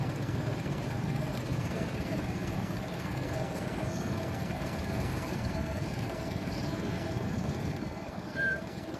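Steady low rumble of motorcycle engines and street traffic, with a short high chirp about eight seconds in.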